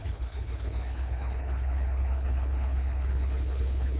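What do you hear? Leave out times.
Indian Railways electric locomotive running on the station track as it moves in to couple to the train: a loud steady low rumble with a faint high whine above it.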